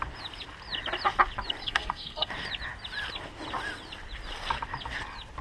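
Farmyard poultry calling: a rapid string of short, high, falling peeps, several a second, with a few lower calls among them.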